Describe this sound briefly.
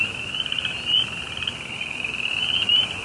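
A night chorus of frogs and crickets.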